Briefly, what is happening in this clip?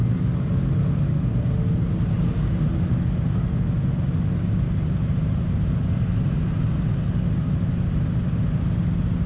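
Stop-start city traffic: scooter and car engines idling together in a steady low hum.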